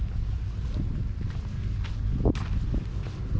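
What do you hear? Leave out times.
Wind buffeting a GoPro HERO8's microphone: a steady low rumble, with a few faint clicks and knocks scattered through it.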